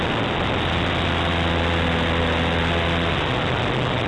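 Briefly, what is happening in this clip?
Loud single-cylinder O.S. FS-120 Surpass III four-stroke glow engine, pumped, turning a 16x6 propeller, heard up close from a camera on the model aircraft. The engine runs hard through the flight, its pitch rising and falling a few times as the model manoeuvres.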